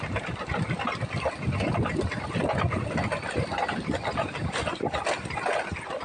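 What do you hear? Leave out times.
Vehicle engine running while driving over a rough gravel road, with scattered knocks and rattles from the bumpy surface.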